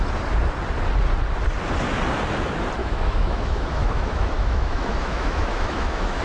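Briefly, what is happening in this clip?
Black Sea surf washing steadily on the shore, with wind buffeting the microphone in a low rumble.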